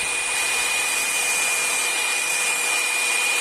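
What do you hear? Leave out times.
Small bench belt sander running with a 5160 spring-steel knife blade held against the belt, grinding the coarse edge bevel: a steady hiss with a high, constant whine.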